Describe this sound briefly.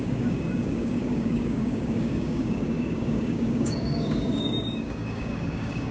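New York City subway train running through a tunnel: a steady low rumble of wheels on rail, with occasional clicks and a faint high wheel squeal that drifts in and out.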